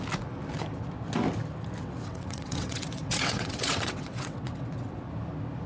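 Foil wrapper of a Topps Chrome baseball card pack being torn open and crinkled, loudest about three to three and a half seconds in, after a single sharp tap about a second in.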